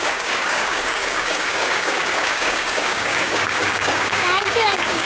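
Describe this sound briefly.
Studio audience applauding steadily through the whole stretch.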